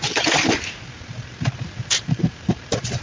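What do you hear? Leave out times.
Irregular rustling, rubbing and soft clicks of paper application tape being laid and smoothed by hand over a painted snowmobile hood.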